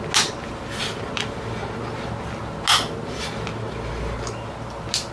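Sharp plastic cracks and clicks of a 3D-printed PLA gear being snapped off its print raft by hand. There are two loud snaps about two and a half seconds apart, a few fainter clicks between them, and a quick pair of clicks near the end.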